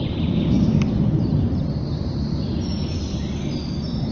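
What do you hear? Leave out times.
Songbirds singing and chirping in short phrases throughout, over a steady low rumble.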